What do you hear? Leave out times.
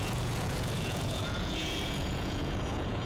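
Street traffic noise: a steady rumble of motorcycles and other light vehicles passing on the road, with faint high tones here and there.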